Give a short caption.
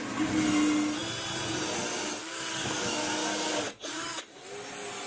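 20 V cordless drill boring holes into plywood, its motor running under load in four long runs separated by brief stops.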